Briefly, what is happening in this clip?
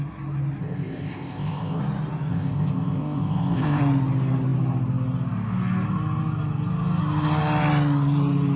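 Engines of several small stock race cars running at speed around a short paved oval. The engine note swells and fades repeatedly as cars pass close by.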